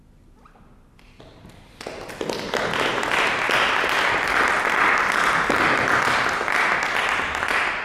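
Audience applauding: starting about a second in, swelling quickly, then dying away near the end.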